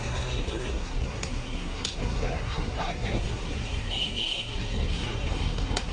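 Busy roadside ambience: a steady rumble of traffic with the chatter of voices in the background, and a few light clinks of steel utensils on the steel tray.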